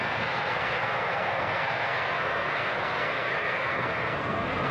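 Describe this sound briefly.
Boeing 737-800's CFM56-7B jet engines at take-off power: a steady, loud rush of jet noise.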